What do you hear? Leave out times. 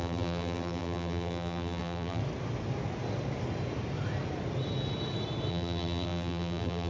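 Dense city street traffic of motorbikes and scooters, with cars and vans among them: engines running in a continuous low rumble, broken several times by short horn toots.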